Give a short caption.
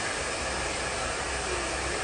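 Steady, unchanging whir of a small electric salon appliance motor with an airy hiss.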